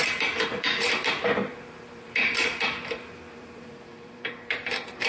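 Rapid light metallic clicks and clinks from handling a park brake chamber and its clamp band as it is centred, in quick runs with a pause in the middle.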